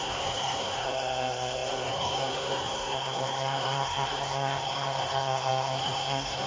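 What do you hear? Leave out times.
Big two-stroke chainsaw ripping lengthwise through a molave hardwood log, held at steady high revs under load with a slight wavering in pitch.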